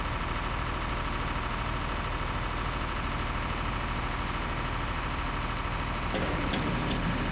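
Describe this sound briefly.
An engine running steadily at idle, a constant hum with a few held tones.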